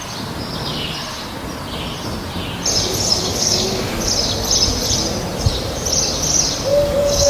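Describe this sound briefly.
Small birds chirping and singing, many short calls and trills overlapping over a quiet urban background.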